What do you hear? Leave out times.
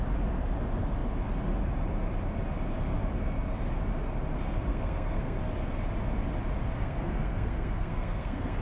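Steady running noise of an 81-760/761 Oka metro train, heard inside the passenger car while it travels between stations: an even rumble and hiss of wheels on rails and running gear, with a faint steady high tone.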